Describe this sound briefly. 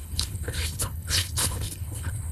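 A person eating a piece of cooked chicken by hand: scattered sharp clicks and smacks of chewing and handling the meat, over a low steady rumble.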